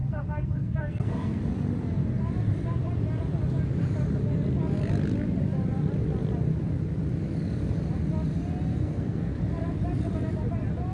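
Street traffic of many motorcycles stopped and idling in a queue, a steady low rumble of small engines, with people talking in the background.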